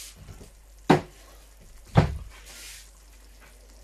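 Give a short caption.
Sauce being stirred briskly in a small metal saucepan.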